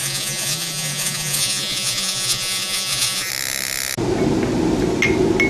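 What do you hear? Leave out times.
Foredom flex-shaft rotary tool running steadily as its handpiece grinds a metal ring, with a high hiss.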